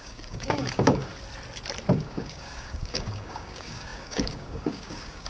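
Outrigger canoe (OC6) being paddled: paddle blades catching and pulling through the water in a steady stroke rhythm, about one splash a second, six strokes in all.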